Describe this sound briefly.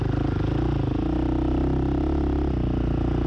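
KTM dirt bike engine running continuously while riding a trail, its pitch rising and falling with the throttle.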